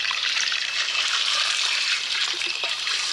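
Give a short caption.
Whole fish deep-frying in hot oil in a two-handled metal wok, a steady hiss and sizzle.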